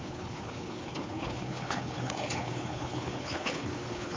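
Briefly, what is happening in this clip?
2012 Volkswagen Beetle Turbo's engine running as the car creeps forward at low speed, a steady low hum.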